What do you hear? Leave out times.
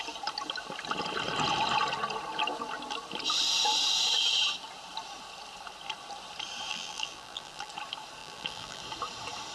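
A diver breathing through a scuba regulator underwater.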